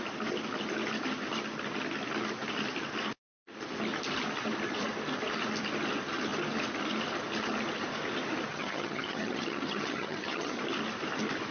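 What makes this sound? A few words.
rain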